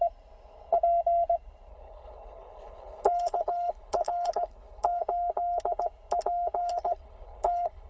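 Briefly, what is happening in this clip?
Morse code (CW) from an HF ham transceiver's speaker: a single tone of about 700 Hz keyed on and off in dots and dashes.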